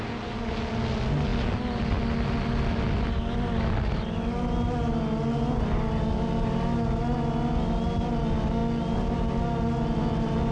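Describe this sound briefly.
DJI Phantom 2 quadcopter's motors and propellers buzzing steadily in flight, heard up close from the onboard camera with wind noise on the microphone.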